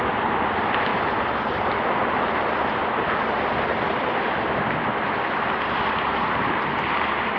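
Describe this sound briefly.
Steady jet roar of an Airbus A380's four turbofan engines on final approach with its landing gear down.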